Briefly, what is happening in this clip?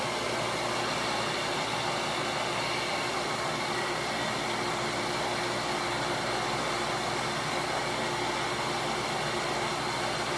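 Small benchtop disc sander running steadily, a continuous whir, while small plastic slider pieces are held against its sanding disc to shape them.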